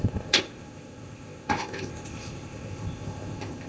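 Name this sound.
tyre changer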